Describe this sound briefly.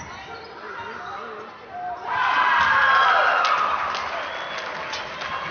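A basketball bounces on a hardwood gym floor during play while players and spectators call out, with the echo of a large hall.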